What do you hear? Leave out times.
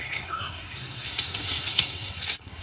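Asian elephant walking over dry leaf litter and fallen twigs: irregular crackling and rustling underfoot, with light clinks from the chains on its legs.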